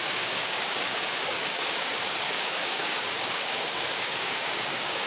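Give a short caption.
A small waterfall pouring down a mossy rock face: a steady rush of falling water.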